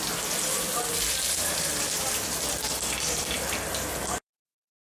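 Hot melted clarified butter with red pepper sizzling and crackling as it is poured onto diced lamb and yogurt-eggplant purée. It gets louder about a second in and cuts off suddenly near the end.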